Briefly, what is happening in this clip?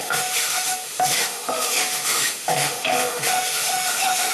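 A utensil stirring a butter, garlic and flour roux around a frying pan over low heat: repeated scraping strokes against the pan bottom, each carrying a steady tone, with light clicks between strokes and a faint sizzle. The flour is being cooked until its raw taste is gone.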